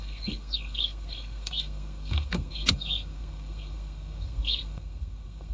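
A small bird chirping repeatedly in short, high notes, with a few faint clicks about halfway through.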